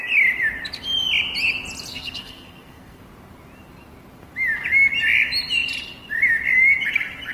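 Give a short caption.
Eurasian blackbird singing.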